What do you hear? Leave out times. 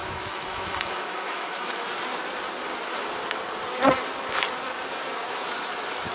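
Honeybee colony buzzing steadily in an open hive, broken by sharp knocks and clicks of wooden frames being set down and pushed together.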